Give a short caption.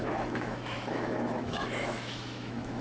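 Puppies growling in play as they tug and chew at a slipper, in short irregular bursts.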